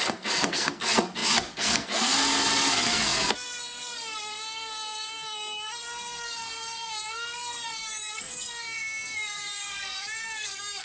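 A power drill boring through balsa in short rapid pulses, about four a second, then running steadily for a moment. About three seconds in this gives way to a Dremel rotary tool with a cutoff wheel spinning at high speed: a steady high whine that wavers and dips in pitch as the wheel cuts the balsa.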